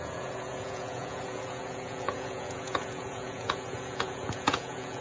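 Sliced onions sizzling steadily in hot oil in a frying pan, with a few light sharp clicks and taps from about two seconds in as paprika is shaken in from a spice bottle.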